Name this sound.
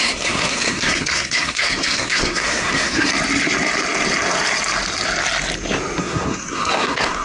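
pouring fuel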